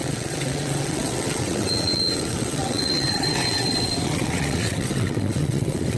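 Street traffic: a steady engine rumble as motorcycles and motorcycle tricycles pass close by. A brief high squeal comes in about one and a half seconds in, and a run of even ticks near the end.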